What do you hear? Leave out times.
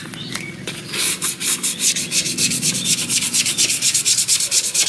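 A small applicator squeegee rubbing over a plastic screen-protector film on a dash display's screen, a quick run of scratchy strokes, with a faint steady hum underneath.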